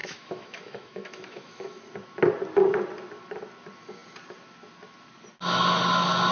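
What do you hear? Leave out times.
A few light knocks.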